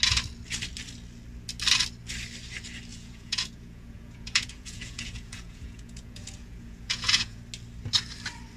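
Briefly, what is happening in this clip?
Scattered short rustles and small ticks of hands peeling sugar-pearl-coated chocolate drops off waxed paper on a metal baking tray and setting them down on a plastic plate.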